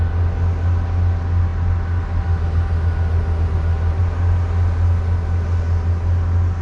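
Steady hum of a camera drone's motors and propellers in flight: a strong even low hum with fainter steady whines above it.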